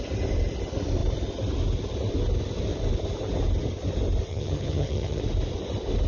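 Wind buffeting the microphone on a boat at sea: a gusty, uneven low rumble.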